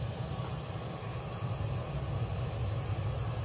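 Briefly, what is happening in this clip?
Gas burner of a small crucible melting furnace running with a steady rushing noise.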